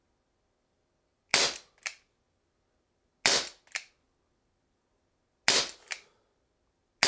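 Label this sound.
air pistol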